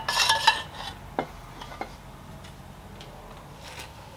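Socket and long extension bar clinking and rattling against a bolt under a car, with metal ringing briefly, then two sharp clicks and a few faint ticks.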